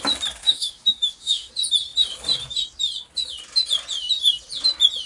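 Many canaries and finches chirping and twittering, quick short calls overlapping without a break, with a few soft knocks and rustles.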